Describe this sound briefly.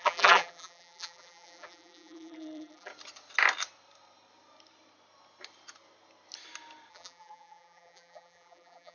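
Pliers working on a small pressed-metal and plastic fridge thermostat: scattered light metal clicks and clinks as tabs are bent and parts prised loose.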